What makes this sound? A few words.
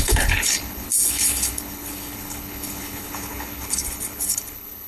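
parrot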